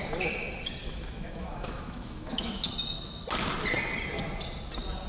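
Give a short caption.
Badminton play in a large, echoing sports hall.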